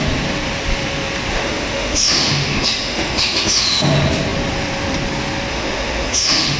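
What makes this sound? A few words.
forming machine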